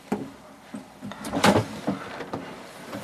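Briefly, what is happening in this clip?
Motorhome shower cabin doors being opened, with a series of clicks and knocks.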